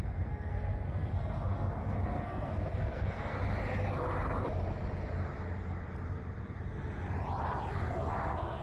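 Highway traffic going by at speed: the tyre and engine noise of semi-trucks and cars, swelling as vehicles pass about three and seven seconds in.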